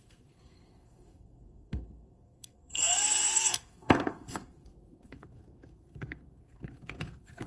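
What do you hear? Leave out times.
Small metal and plastic clicks and knocks as a metal cord grip connector and its nut are handled and fitted into a circular saw's plastic handle.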